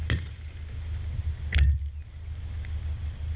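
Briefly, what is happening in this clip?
Consumer fireworks battery firing single shots.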